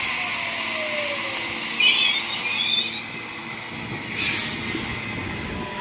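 Sydney Trains M-set (Millennium) electric train arriving at a platform: a steady rumble with a whine falling in pitch as it slows, high wheel squeals a little under two seconds in, and a short hiss about four seconds in.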